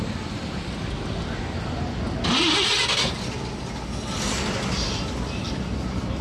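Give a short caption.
A car engine idling with a steady low hum.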